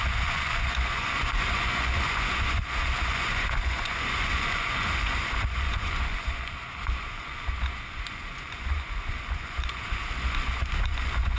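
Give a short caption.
Downhill mountain bike ridden fast, heard from a helmet camera: wind buffeting the microphone with a low rumble, tyres rushing over dirt and grass, and the bike rattling with frequent clicks and knocks over bumps.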